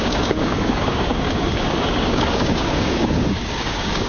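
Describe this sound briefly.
Wind rushing over the camera microphone of a mountain bike ridden fast down dirt singletrack, mixed with the noise of the tyres rolling on the dirt.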